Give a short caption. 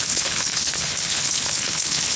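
Meat and chives sizzling in a frying pan on a camp stove.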